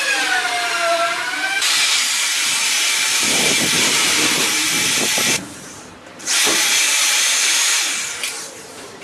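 Corded electric drill boring holes into the wooden head jamb of a door frame. The motor whines with a wavering pitch, then gives a loud rough grinding for about four seconds as the bit cuts into the wood. After a brief stop it drills a second hole for about a second and a half, then winds down.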